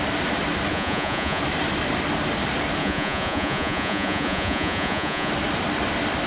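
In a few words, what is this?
jet engine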